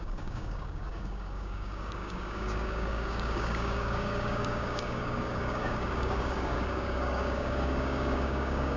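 Engine and road noise heard from inside a moving passenger vehicle: a steady low drone, with the engine's tones coming through more clearly from about one and a half seconds in.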